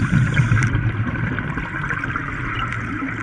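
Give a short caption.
Scuba diver breathing through a regulator underwater: a short hiss on each inhalation.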